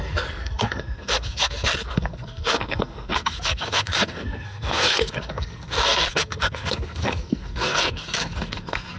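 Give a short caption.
A long knife slicing through the soft white husk of a young green coconut.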